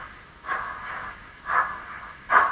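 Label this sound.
model locomotive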